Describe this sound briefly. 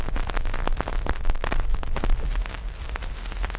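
Fingernails and fingertips scratching and rubbing the fluffy faux-fur covers of a homemade binaural microphone, right on the mic: crackly rustling full of small clicks over a low handling rumble.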